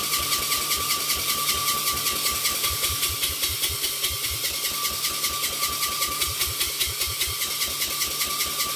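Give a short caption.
Lawn tractor engine cranking on its electric starter without firing.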